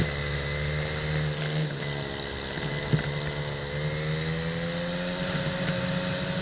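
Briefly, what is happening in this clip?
Racing go-kart engine heard from on board, running hard throughout.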